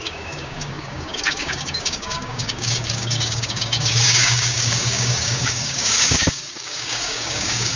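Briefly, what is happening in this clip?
Food cooking in a hot pan.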